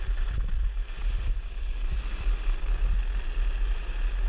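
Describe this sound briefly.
Wind buffeting the microphone of a drift trike rolling fast downhill, mixed with the rasp of its wheels on asphalt.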